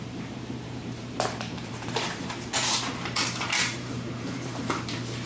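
A scattering of light clicks and scrapes over a steady low hum, the clearest ones about one, two and a half, and three and a half seconds in.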